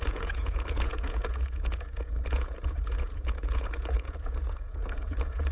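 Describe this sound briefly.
Mountain bike riding down a dirt singletrack, heard from a camera on the bike: a constant heavy rumble on the microphone with tyre noise on dirt and many quick clicks and rattles from the bike over bumps.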